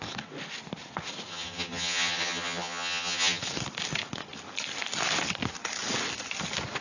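A large sticker being peeled from its glossy backing sheet, with crackling and crinkling of the sheet, busiest in the middle of the peel. There is a soft low thump right at the start.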